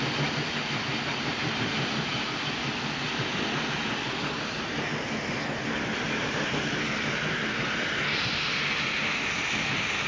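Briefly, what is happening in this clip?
A stone crushing plant running: a steady, loud mix of machinery noise and crushed stone pouring off a conveyor onto a stockpile.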